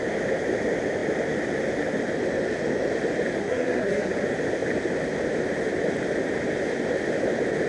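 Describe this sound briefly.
Water pouring from the notch of a concrete erosion-control dam into a plunge pool, a steady rushing roar of falling water.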